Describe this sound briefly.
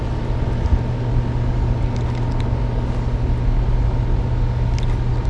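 Bow-mounted electric trolling motor humming steadily, with a thin high whine, over the rush of river water.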